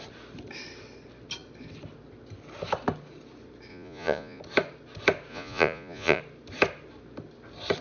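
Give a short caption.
Kitchen knife chopping peeled russet potatoes on a wooden cutting board: a few scattered knocks.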